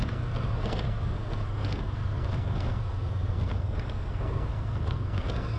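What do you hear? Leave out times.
Scooter engine running steadily under way.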